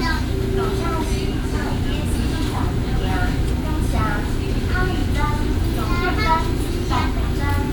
Taoyuan Airport MRT, Zhongli Dist., Taoyuan City - In the MRT compartment
In the MRT compartment, broadcast message sound, Child, Binaural recordings, Sony PCM D100+ Soundman OKM II